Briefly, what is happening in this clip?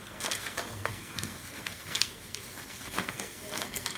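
Newspaper bedding crinkling and rustling on and off as Entlebucher puppies and their mother move and paw about on it.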